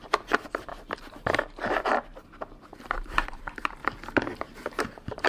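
A Samoyed working a hard plastic dog puzzle board with its nose: irregular clicks and knocks as the plastic pegs and sliding pieces are pushed about, with short spells of sniffing at the treat holes.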